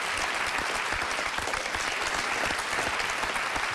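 Studio audience applauding: dense, steady clapping.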